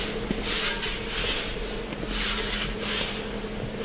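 Aluminium scoop shovels scraping and pushing shelled corn inside a steel grain bin, the kernels hissing and sliding in repeated swells, over a steady machinery hum.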